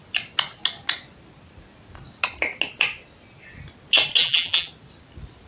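Indian ringneck parakeet making quick sharp clicks in three short runs of four or five, the last run the loudest.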